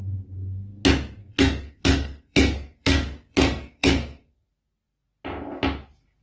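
Hammer striking a 15 mm grommet-setting punch held upright in a guide: seven sharp blows about two a second, then after a pause two more knocks near the end. The blows crimp a metal grommet through fabric over a wooden block.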